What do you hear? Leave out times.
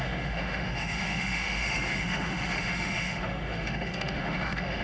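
Small off-road vehicle's engine running steadily under way, with no change in speed or revs.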